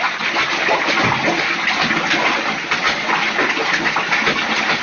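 Bathwater splashing and sloshing in a tub as a baby moves and slaps at the water, with many short splashes, mixed with the baby's small cooing sounds.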